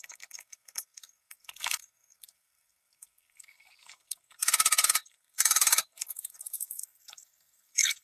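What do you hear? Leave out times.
Hammer blows on a hydraulic puller clamped to a rusted BMW rear wheel hub, ringing metallically.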